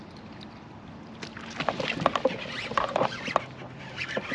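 Water splashing and clattering with irregular clicks and knocks, starting about one and a half seconds in: a bass hooked on a frog lure thrashing at the surface as it is brought in.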